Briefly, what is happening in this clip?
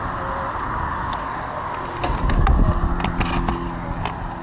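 Wind and tyre noise from a bicycle riding along.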